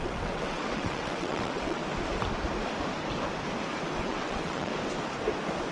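Wind buffeting the camera microphone, a steady rushing noise that flutters unevenly in the low end.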